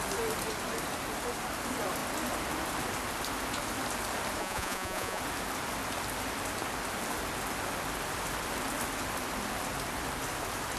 Zadar, Gradska uprava zadar, Kroatien - Rain
Strong rain and snippets of conversations